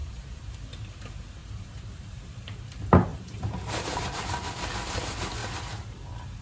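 Salted fried potato chips tossed in a glass bowl lined with paper towel: a dry rustling and scraping for about two seconds, after a single knock about two and a half seconds in.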